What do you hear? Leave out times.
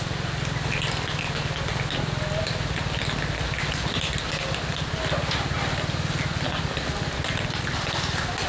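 A crowd of cats eating dry kibble: many small, irregular crunches and clicks overlapping, over a steady low hum.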